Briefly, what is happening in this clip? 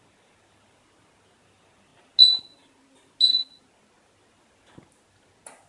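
Touch-control panel of a Rainford RBH-815EVW glass-ceramic hob beeping as its keys are pressed, each beep acknowledging a touch. There are three short high beeps.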